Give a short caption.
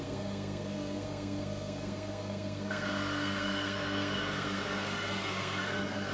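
Electric grinding wheel running steadily with a constant motor hum, as a metal tube is held against it. The higher grinding hiss of metal on the wheel comes and goes.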